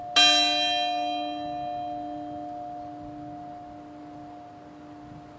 Taken in front of the church on Ilovik, a small Croatian island. It was a windy morning, so you can hear wind noise, despite a dead cat.